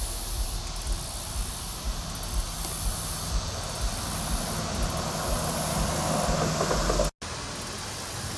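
Wind buffeting the microphone with a steady hiss, and a low engine drone growing louder from about halfway in. The sound cuts out for an instant near the end and comes back as a quieter steady noise.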